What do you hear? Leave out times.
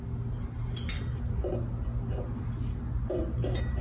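Light handling noise of a metal ceiling-fan canopy and wires being worked over the downrod: a few faint, scattered clicks and taps.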